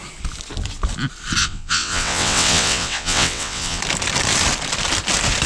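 Plastic bag crinkling and rustling as stacks of paper timetables are pushed into it. It is sparse at first and turns into a dense, continuous crackle from about one and a half seconds in.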